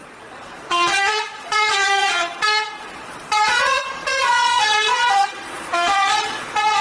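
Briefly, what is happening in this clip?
Indonesian bus 'telolet' multi-tone air horn playing a rapid tune of changing notes.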